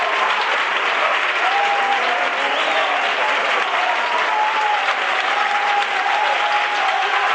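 Congregation applauding, steady clapping throughout with a few voices calling out over it.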